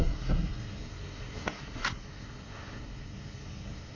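Old 1955 Hävemeier & Sander lift: a heavy clunk, a second thump half a second later, then two sharp clicks about a second and a half on, over a steady low hum of the car in motion.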